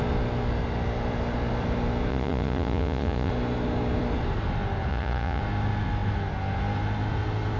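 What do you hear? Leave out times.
Motor scooter engine running steadily at cruising speed over a low rumble of wind and road.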